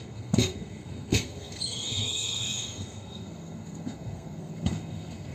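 SBB RABe 501 Giruno electric multiple unit rolling slowly into the platform as it arrives. Its wheels knock over rail joints at irregular intervals about a second apart, and a brief high-pitched squeal from the running gear comes about one and a half to two and a half seconds in, over a steady low rumble and hum.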